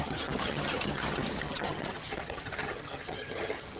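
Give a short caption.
Footsteps of several people hurrying on rough ground, a quick, irregular run of scuffs and clicks.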